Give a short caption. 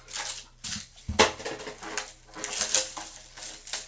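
Trading cards and their packs being handled and opened: an irregular string of clicks, taps and rustles of card stock and wrappers.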